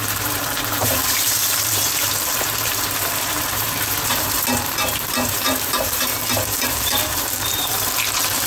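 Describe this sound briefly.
Breaded egg chops (Bengali dimer chop) deep-frying in hot oil in a steel pan.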